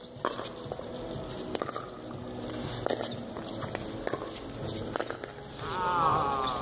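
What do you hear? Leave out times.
Pickleball rally.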